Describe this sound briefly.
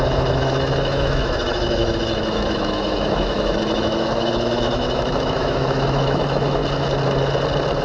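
Go-kart engine heard from on board, running under load with its pitch climbing and falling again and again as the kart speeds up along the straights and slows for the turns, over a steady rush of wind noise.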